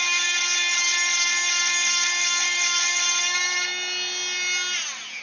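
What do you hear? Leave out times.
Oregon SureSharp 12V handheld chain sharpener's small motor running with a steady high whine as its grinding stone sharpens a chainsaw cutter tooth.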